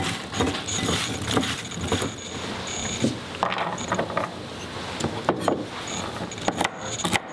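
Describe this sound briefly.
Kitchen knife chopping walnuts on a wooden cutting board.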